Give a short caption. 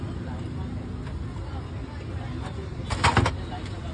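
Road traffic running steadily.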